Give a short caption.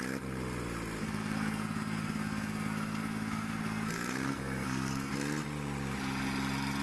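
Small crawler dumper's diesel engine running and being revved, its pitch rising and falling repeatedly as the machine is driven loaded with soil.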